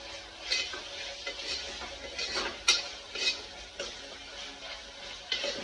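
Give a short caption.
A metal spoon scraping and clinking against the inside of a metal pressure cooker as onions and tomatoes are stirred while frying in oil.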